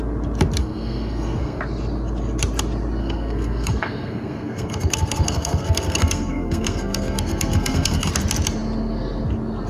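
Ajazz pink linear switches, factory-lubed and with their keycaps off, pressed by a fingertip in the plastic-framed Ajazz K620T keyboard, giving short clacks. Single presses come a second or so apart at first, then a fast run of presses starts about halfway through, and the pace slows to a few presses near the end.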